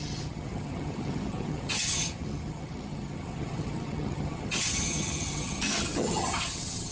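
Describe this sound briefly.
M7 railcar toilet flushing: a few sharp clicks from the seat lid being lifted.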